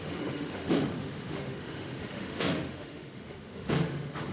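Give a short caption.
Freight train of empty flat wagons rolling steadily past, its wheels running on the rails.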